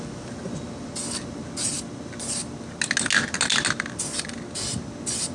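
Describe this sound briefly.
Aerosol spray-paint can fired in a string of short, quick hissing sprays, about a dozen in all.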